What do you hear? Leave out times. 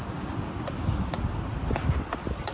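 Low rumble with about half a dozen sharp, light clicks and taps scattered through it.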